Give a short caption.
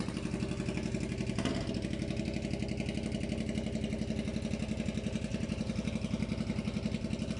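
Ducati Diavel's V-twin idling through a very loud aftermarket exhaust, a steady pulsing throb.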